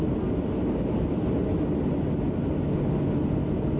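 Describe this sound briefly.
Steady inside-cabin noise of a Boeing 737-700 standing on the taxiway with its engines at idle: an even, constant drone with a steady low hum.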